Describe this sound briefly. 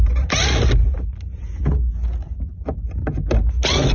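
Cordless DeWalt drill-driver spinning out screws.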